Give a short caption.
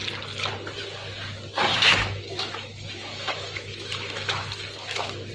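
A hand mixing liquid into flour in a wooden bowl: wet, crackly rustling and squelching as the flour is worked into a dough.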